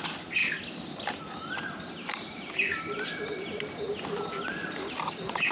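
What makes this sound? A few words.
drone controller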